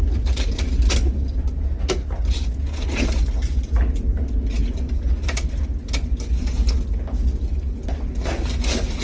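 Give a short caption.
Dry brushwood twigs snapping and rustling as they are broken and gathered by hand, with irregular sharp cracks throughout.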